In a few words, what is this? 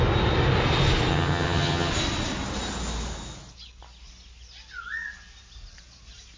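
traffic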